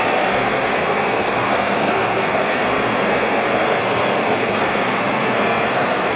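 Steady, even noise of a fighter jet in flight, engines and rushing air heard from inside the cockpit, with a faint high steady tone over it.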